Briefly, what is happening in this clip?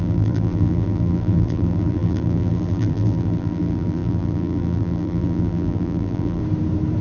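A car's engine and road noise, a steady low rumble with a faint steady hum, with a few faint clicks.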